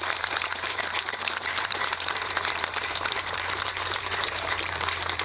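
Large audience applauding, many hands clapping in a dense, steady patter, with a steady low hum underneath.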